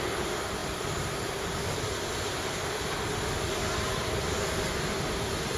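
Wuppertal Schwebebahn suspension railway car approaching along its overhead steel track: a steady rumble from its running gear, with a faint whine coming in about halfway through.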